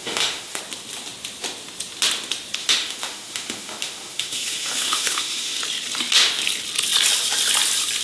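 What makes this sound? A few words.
pouring water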